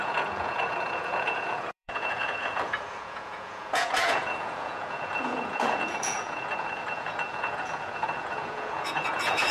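Metal lathe running, its cutting tool turning a cast pump part spinning in the chuck: steady machining noise with a thin high whine. There are a few sharp knocks around three and a half seconds in, and the cutting grows louder near the end.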